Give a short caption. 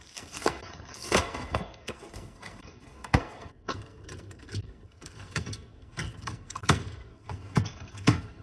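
Grocery packaging being handled: plastic shrink wrap crinkling and tearing off a multipack of juice boxes, and bottles and juice boxes clacking into clear plastic fridge bins.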